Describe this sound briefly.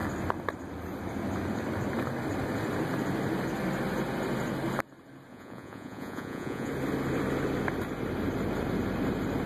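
Duramax 6.6-litre V8 turbodiesel of a GMC Sierra 3500 dump truck idling under a steady rushing hiss.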